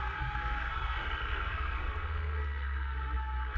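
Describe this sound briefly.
Motorcycle engine under way, pulling steadily over a low rumble.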